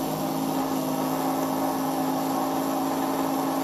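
Small 775-size brushed DC motor, the lower-speed 'for fan' winding, running unloaded on 12 V: a steady motor hum at constant pitch with brush hiss.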